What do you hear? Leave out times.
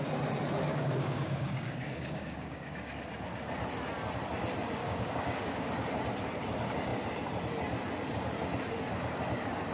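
Passenger train running on the track, heard from inside the coach.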